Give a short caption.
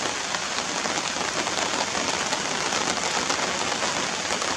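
Steady rain falling on wet ground and puddles: an even, unbroken hiss of many drops.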